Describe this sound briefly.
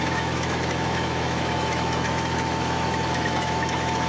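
Engine of a trenching machine running steadily at constant speed, with a steady whine over the engine.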